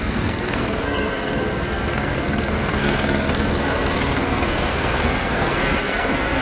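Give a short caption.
Helicopter overhead.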